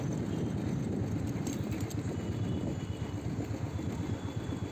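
Riding a motorbike: a steady, choppy rumble of wind buffeting the microphone, mixed with engine and road noise.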